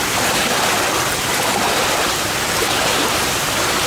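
Steady rush of a river flowing, with a couple of faint clicks as a small metal ferro-rod striker tool is handled.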